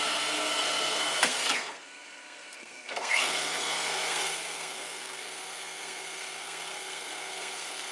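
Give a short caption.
Metal lathe running, its carbide turning tool cutting the outside of a spinning metal bar: steady machine whine with a hiss of cutting.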